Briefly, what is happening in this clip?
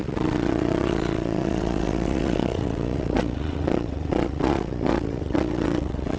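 Sport quad's single-cylinder engine running steadily under way on a rough dirt trail.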